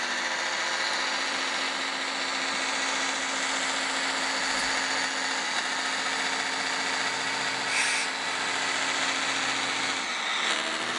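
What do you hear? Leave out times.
Radio-controlled model hydraulic excavator working: a steady motor-and-pump whine, with the pitch sliding and dipping a few times as the boom and bucket move.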